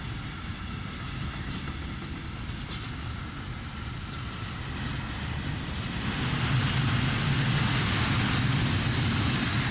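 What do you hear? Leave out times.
Freight train of open coal wagons rolling past without stopping.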